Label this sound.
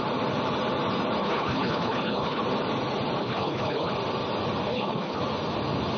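turbine engine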